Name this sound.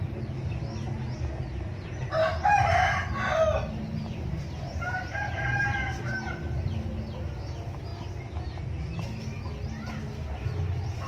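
rooster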